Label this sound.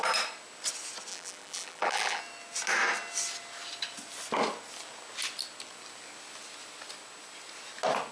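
drill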